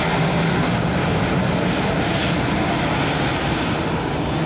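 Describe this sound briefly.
Jet airliner's engines and rushing air as it passes close on its landing approach.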